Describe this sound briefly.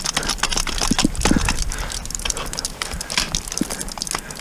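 Ice tools and crampons striking hard water ice during a lead climb, in a series of sharp irregular blows with a few scraping kicks between them.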